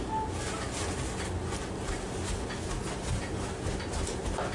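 Soft, irregular dabs and rustles of a paper towel being patted over raw chicken thighs to dry them, with one sharper tap near the end.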